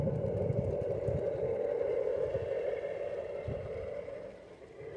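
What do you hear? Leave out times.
Model diesel-outline locomotive running along a garden railway track.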